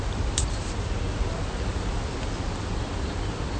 Recorded: February 2022
Location: Volcanoes National Park, Hawaii
Content: Bird calls and songs in rainforest